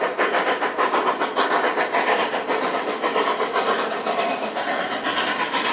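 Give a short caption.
Narrow-gauge train running.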